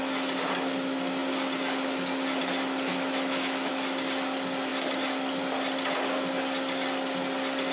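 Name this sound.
label printer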